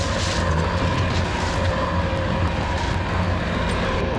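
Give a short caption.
Bobcat compact track loader's diesel engine running close by at a steady speed, a low hum with a steady whine above it and a few brief gravelly scrapes.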